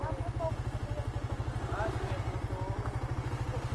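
Suzuki GSX-R150's single-cylinder engine idling, a steady rapid low pulse.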